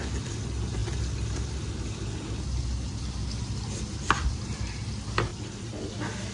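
Diced onion tipped into a bowl, then a chef's knife cutting a lime on a wooden cutting board, knocking sharply on the board twice about a second apart, over a low steady hum.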